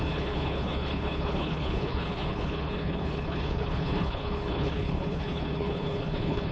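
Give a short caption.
Interior noise of a Wright StreetLite DF single-deck diesel bus running at a steady speed: a continuous low engine and road rumble with several steady whining tones over it, and no gear changes or revving.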